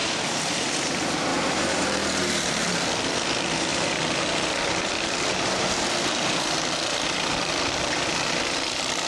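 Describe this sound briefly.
Racing kart engines running hard as several karts pass, their pitch rising and falling through the corners.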